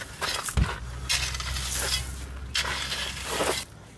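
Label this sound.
rake on gravel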